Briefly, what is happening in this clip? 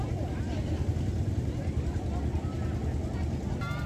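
Fairground din: a steady low rumble of ride machinery mixed with crowd voices.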